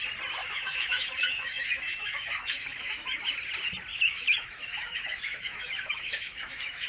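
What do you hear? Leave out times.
A brood of Muscovy ducklings peeping continuously, many high chirps overlapping.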